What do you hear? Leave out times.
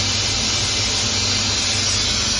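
Hermle C40U 5-axis CNC machining center running, giving a steady hiss with a low hum underneath and no change in pitch.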